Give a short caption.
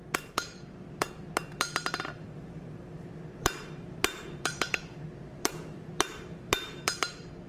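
Hand hammer striking a hot steel bar on an anvil to draw it out between shoulders.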